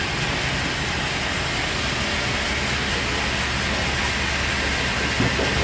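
Steady running of sawmill machinery: an engine with a low hum under a broad, steady whir. There is a single short knock about five and a half seconds in.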